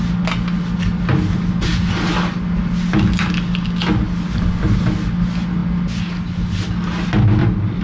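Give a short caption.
Hands working on galvanized sheet-metal duct and a booster-fan housing: irregular clicks, taps and knocks with short rustles, over a steady low hum.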